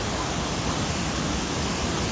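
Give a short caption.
Natural freshwater waterfall.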